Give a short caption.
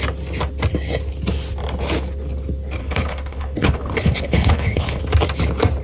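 Hands handling a black plastic headlight housing and its wiring connectors: irregular light clicks, scrapes and rustles of plastic and wire, over a steady low hum.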